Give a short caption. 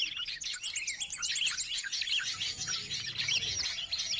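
Dense chorus of many small songbirds chirping and trilling over one another without a break: a mixed-species "noisy birds" lure recording (suara pikat) of the kind played to draw wild birds in.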